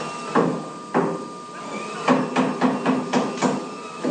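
A hammer striking wooden slats as they are knocked into a steel frame: two single blows, then a quick run of about seven blows at roughly four a second. A faint steady hum runs underneath.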